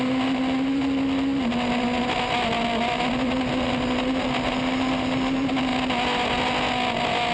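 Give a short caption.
Rally car's Honda S2000 four-cylinder engine heard from inside the cockpit, running loud and near the top of its revs on a gravel stage.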